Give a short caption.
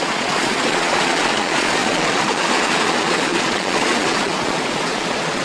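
Small sea waves washing over shoreline rocks close by.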